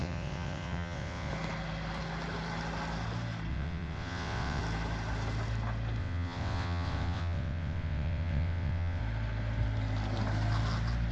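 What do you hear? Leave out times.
Diesel engine running steadily with a low hum.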